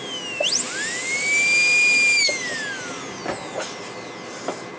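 High-speed air-turbine dental handpiece (airotor) running with a 330 bur. Its high whine dips and climbs again about half a second in, holds steady for about a second and a half, then winds down with falling pitch, followed by a few light clicks.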